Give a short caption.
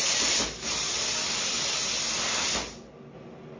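Everlast 50 A air plasma cutter running at 38 A and 70 psi, cutting 1.6 mm hot-rolled steel.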